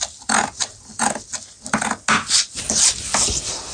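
Large tailor's shears cutting through fabric along a curved line: a series of short, crisp snips about every two-thirds of a second, the sharpest a little past halfway.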